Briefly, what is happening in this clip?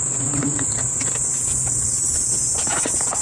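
Steady high-pitched insect chirring, with scattered short clicks and knocks as a wooden pochade box is opened and set up on a tripod.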